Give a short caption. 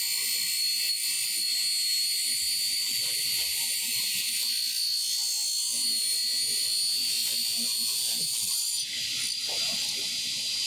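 A 1970s Craftsman direct-drive table saw runs with its blade ripping through a board. A steady high whine sits over the cutting noise.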